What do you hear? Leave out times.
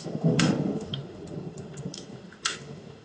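Wood fire crackling.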